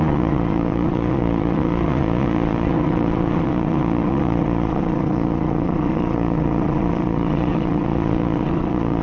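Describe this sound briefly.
Dirt bike engine running steadily at cruising speed, heard from on the bike with wind rush on the microphone.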